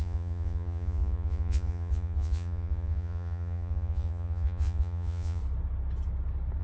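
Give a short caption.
Mitsubishi Aero Midi bus's 6D15 turbo-diesel straight-six idling, a steady low rumble heard from inside the passenger cabin. A few light clicks sound over it.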